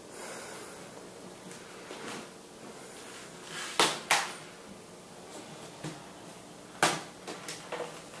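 A few sharp knocks or clicks in a small room over a low hiss, two close together about three and a half seconds in and another about six and a half seconds in, followed by several fainter ones.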